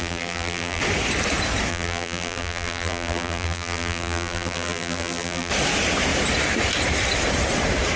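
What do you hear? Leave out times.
Steady wind rumbling on the microphone over waves washing at the shore.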